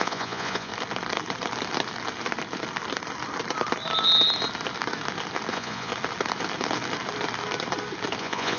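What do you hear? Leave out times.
Steady dense patter of rain falling close to the microphone.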